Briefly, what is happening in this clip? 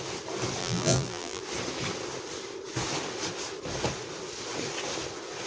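Irregular rustling of a nylon jacket being handled, with scattered clicks and a few short knocks from hands and camera handling.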